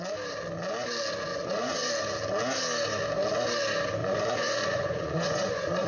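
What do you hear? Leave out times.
A car engine revving, its pitch rising and falling over and over.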